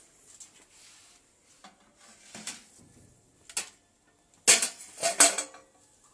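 Metal clatter from a small stainless-steel drum smoker's lid and metal tongs: a few light clinks, then a loud run of clanks about four and a half seconds in as the lid is set down and the tongs work in the pot.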